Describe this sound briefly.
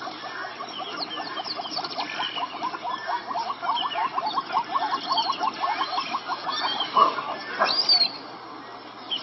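Small fish packed in shallow water in a net, flapping and splashing. Over it runs a long, rapid train of short high chirps, with other bird chirps scattered through.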